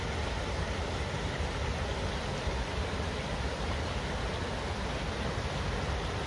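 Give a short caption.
Water pouring over a small stepped weir and rushing through a rocky stream: a steady, unbroken rush with a deep low rumble under it.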